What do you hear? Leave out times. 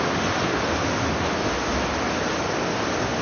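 Steady rush of splashing water from swimmers sprinting a 50 m pool length.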